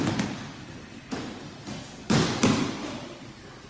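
Several kids doing backward breakfalls on foam grappling mats: a scatter of thuds and hand slaps on the mat, one group right at the start and another, about as loud, around two and a half seconds in.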